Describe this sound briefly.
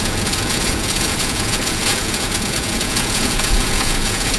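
Continuous rumbling noise of a violent windstorm.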